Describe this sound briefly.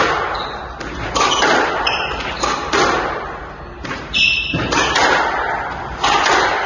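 Squash rally.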